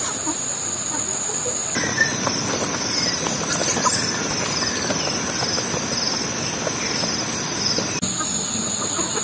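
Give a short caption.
A flock of brown hens clucking softly as they peck at scattered feed, over a steady high insect buzz.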